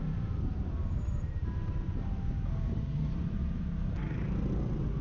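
A motor vehicle's engine hums steadily under a loud, low rumble of wind and road noise while riding in an open-sided tuk-tuk through city traffic. A brief hiss comes about four seconds in.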